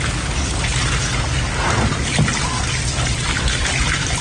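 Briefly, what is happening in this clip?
Water running steadily for a pet monkey's bath, with a few soft knocks.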